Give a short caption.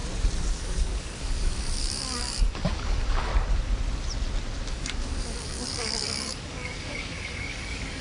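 An insect calling outdoors.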